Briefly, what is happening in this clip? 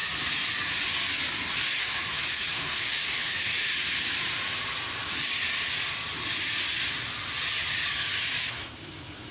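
Water hissing from a garden hose spray nozzle as it jets onto an air conditioner's condenser coil fins, rinsing off foaming coil cleaner.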